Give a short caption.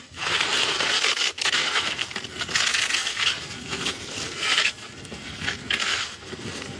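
Giant slalom skis carving turns down a snow-covered race course.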